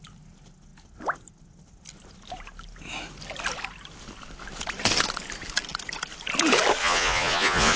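Water splashing and sloshing as a large sturgeon is hauled by hand out of an ice-fishing hole and dragged onto the ice. It starts quietly, builds from a few seconds in, and is loudest over the last few seconds.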